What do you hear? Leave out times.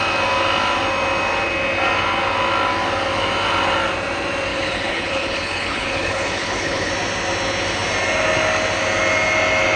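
Wood lathe running steadily while a 3/8-inch spindle gouge cuts a spinning maple spindle.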